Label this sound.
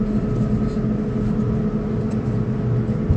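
background rumble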